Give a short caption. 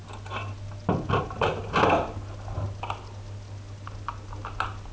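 Handling noise: a run of clicks, taps and knocks as objects are picked up and moved about on a hard floor.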